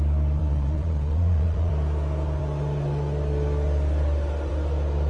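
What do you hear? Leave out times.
Engine of a small farm machine running steadily at a constant speed, a low drone that swells slightly a couple of times.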